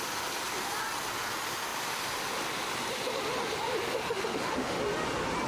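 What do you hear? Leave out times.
Steady rushing, water-like noise on board the Timber Tower tumble-tower ride as it swings riders out over the water.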